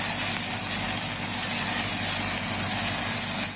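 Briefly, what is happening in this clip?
Stick-welding arc from a 6010 electrode running the root pass on a steel pipe joint: a steady hiss with small crackles, without a break. Under it, the steady hum of an engine running.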